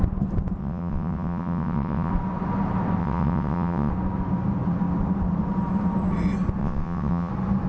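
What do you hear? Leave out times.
Dodge Charger SRT Hellcat Widebody's supercharged V8 cruising at a steady highway speed, heard from inside the cabin as a steady low drone under road noise.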